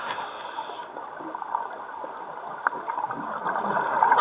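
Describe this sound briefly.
Scuba regulator breathing heard underwater.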